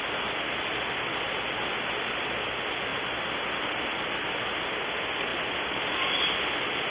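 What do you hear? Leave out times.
Steady hiss of static.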